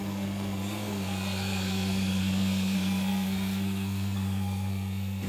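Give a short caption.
A few sharp clicks.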